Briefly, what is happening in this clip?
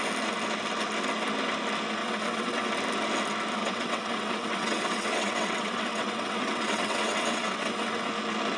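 Quorn tool and cutter grinder running steadily while its grinding wheel sharpens the flutes of a high-speed steel end mill.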